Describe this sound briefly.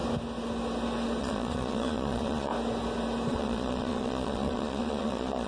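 A steady, even hum under constant room noise, with a few faint clicks.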